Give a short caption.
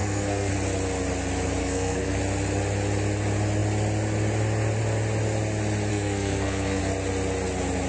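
An engine running steadily.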